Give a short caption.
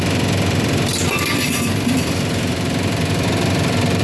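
A steady low hum of a running motor.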